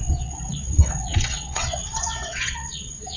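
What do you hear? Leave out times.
Birds calling.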